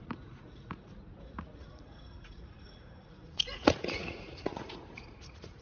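Tennis ball bounced on a hard court several times, about every half second, ahead of a serve, then the racket strikes the serve about three and a half seconds in, the loudest sound. Fainter ball bounces and strikes follow as the rally starts.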